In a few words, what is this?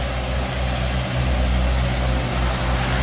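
truck engine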